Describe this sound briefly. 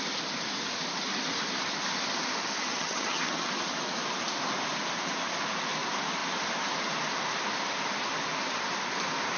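Steady rain falling, with water dripping off the edge of a pergola roof.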